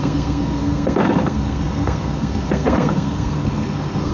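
Steady hum of running machine-tool equipment, with two short bursts of knocking: one about a second in and one near three seconds in.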